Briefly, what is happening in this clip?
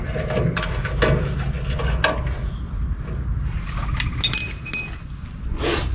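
Wrench and metal hand tools working the PTO mounting nuts: runs of light ratcheting clicks.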